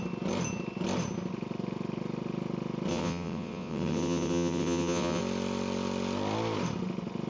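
Honda HHH25 hedge trimmer's small four-stroke engine running just after the choke is turned off. It idles with a few brief blips, then is revved up about three and a half seconds in, held high, and drops back to idle near the end. The machine is known to run bubbly and boggy, a fault put down to a dirty carburetor.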